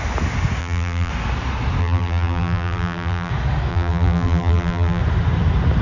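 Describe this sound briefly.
Steady low rumble of idling heavy diesel engines under a broad outdoor noise.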